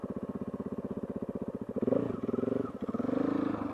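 KTM 450 EXC's single-cylinder four-stroke engine running at low speed with a fast, even putting beat, then opened up twice, about two and three seconds in, as the bike accelerates before settling back to the steady beat.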